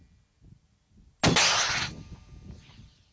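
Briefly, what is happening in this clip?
RPG-7 rocket-propelled grenade launcher firing.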